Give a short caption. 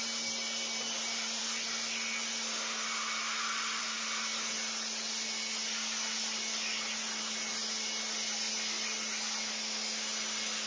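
Electric handheld blower running at full speed, a steady motor hum over rushing air, blowing dust out of an open amplifier chassis.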